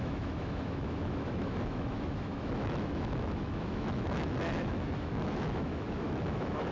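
Heavy wind rush buffeting the microphone on a Royal Enfield Classic 350 ridden at high speed, with its single-cylinder engine running under it.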